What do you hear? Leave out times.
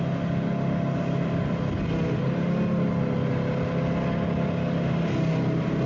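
John Deere self-propelled forage harvester working grass, its engine and chopping and blowing noise running loud.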